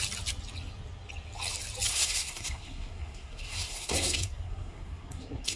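Rice being washed by hand in water in a steel vessel: splashing and sloshing in short spells, then the cloudy rice water poured off near the end, over a low steady hum.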